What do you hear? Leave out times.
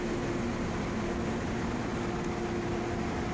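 Steady air-conditioning and fan noise in a powered-up, stationary MTR A-Train passenger car, with a faint steady tone that keeps dropping in and out.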